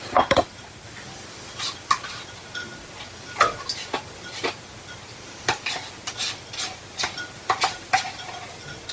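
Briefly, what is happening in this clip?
Spoon knocking and scraping against dishes as sour cream is emptied into the pot and stirred in: scattered light clicks and knocks.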